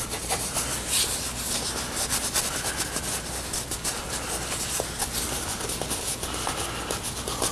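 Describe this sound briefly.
Fingers rubbing an adhesive Tenacious Tape repair patch down onto a nylon down jacket's shell to bond it: faint rustling and rubbing of the nylon fabric with scattered small clicks.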